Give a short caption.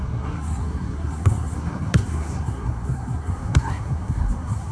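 Volleyball being struck by hands and forearms during a rally.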